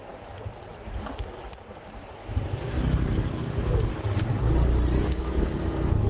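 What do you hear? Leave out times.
Riding noise from a small motorcycle on the move: a heavy low rumble of engine and wind on the microphone.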